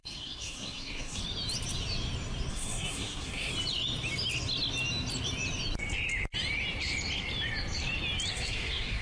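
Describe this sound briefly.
A flock of many small birds chirping and twittering at once in a dense chorus, over a low background rumble.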